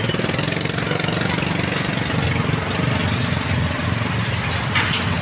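An engine idling steadily with a low, even throb, with a brief clatter about five seconds in.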